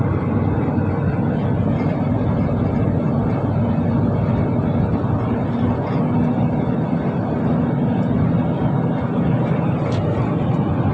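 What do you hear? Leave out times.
Steady drone of a loaded truck's diesel engine and road noise, heard from inside the cab while cruising on a highway.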